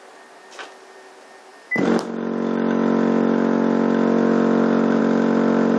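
Crossfire C3 12-inch subwoofer in a sealed box, driven by an amplifier with a steady low-frequency test tone to push air into a second subwoofer used as a generator. It makes a steady buzzing hum with many overtones, which starts abruptly a little over one and a half seconds in after a few faint clicks.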